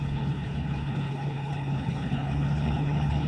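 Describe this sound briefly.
Farm tractor's diesel engine running at a steady low rumble.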